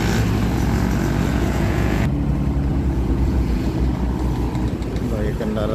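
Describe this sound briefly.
Steady city traffic noise, mostly motorcycle engines running close by in a stream of scooters and cars.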